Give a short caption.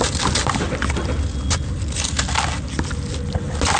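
Soft sand-cement being crumbled by hand into a tub of water: a steady crunching and crackling of grit, with sharp cracks now and then as chunks break apart and sand falls into the water.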